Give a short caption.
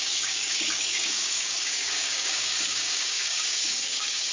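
Aubergine slices coated in salt and turmeric sizzling in hot oil in a wok, a steady high hiss, while more slices are laid into the pan.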